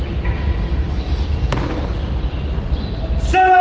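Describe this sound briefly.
Scouts' marching drill on a tiled hall floor: a few sharp boot stamps.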